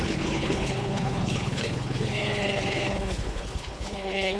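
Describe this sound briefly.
Honda automatic scooter's single-cylinder engine running at low speed.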